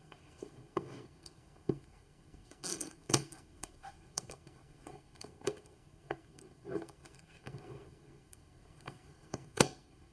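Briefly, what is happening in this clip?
Plastic shrink-wrap being torn and peeled off a cardboard card box.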